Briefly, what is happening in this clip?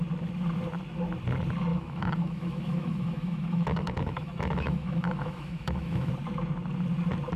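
A boat on open water: a steady low engine-like drone runs throughout, broken by frequent short sharp knocks and gusts, which are likely wind on the microphone and the hull hitting waves.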